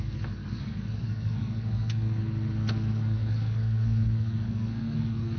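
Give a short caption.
An engine running steadily at idle: a low, even hum that slowly swells and eases.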